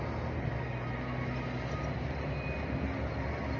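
Hino truck's diesel engine running steadily while driving, a constant low hum with road noise and no change in speed.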